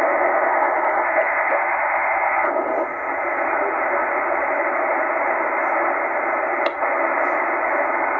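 Shortwave receiver in upper-sideband mode giving a steady rush of band noise, narrowed by the sideband filter, as it is tuned up through the 12.86 to 12.87 MHz utility range. There is a short drop in the noise about two and a half seconds in and a sharp click about six and a half seconds in.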